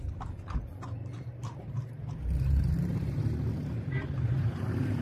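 Hooves of a carriage horse clip-clopping on pavement, about three or four beats a second. After about two and a half seconds they give way to steady street traffic noise with a low hum.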